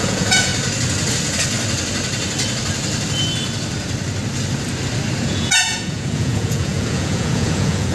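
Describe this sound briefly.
Road traffic going by: a steady motor-vehicle rumble.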